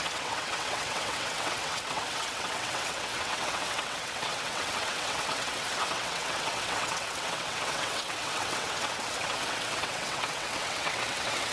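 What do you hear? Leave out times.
Heavy rain falling steadily in a storm, a dense even hiss of drops striking the ground and plants.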